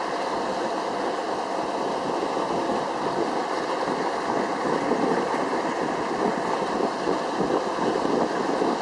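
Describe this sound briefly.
Small motorboat under way on a calm river: a steady engine drone mixed with the rush of water along the hull.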